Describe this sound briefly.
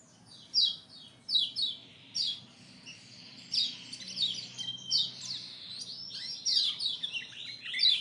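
A male Lombok white-eye (pleci lombok) singing in full voice: rapid, high, twittering chirps strung into long continuous phrases.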